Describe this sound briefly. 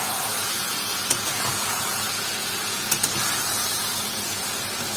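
Chicken in masala paste with a little added water sizzling in a metal wok while being stirred, with a few sharp clicks of the metal spatula against the pan.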